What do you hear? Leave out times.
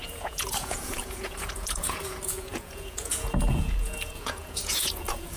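Close-up eating sounds: a person chewing rice and curry eaten by hand, with wet finger squelches on the plate and scattered small clicks and crunches.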